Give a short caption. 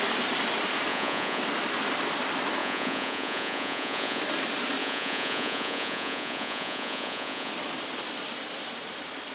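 OO gauge model trains running on the layout.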